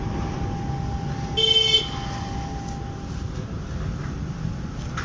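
A vehicle horn honks once, briefly, about one and a half seconds in, over steady street noise.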